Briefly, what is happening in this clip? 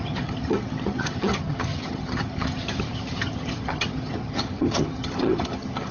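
Metal spoon scraping soft avocado flesh out of the skin into a jar: soft wet scrapes with irregular small clicks and taps of the spoon.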